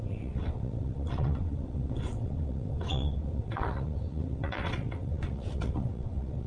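Scattered light knocks and clicks, about seven in all, from hands shifting a sofa arm's metal bracket against the frame while lining up its screw holes.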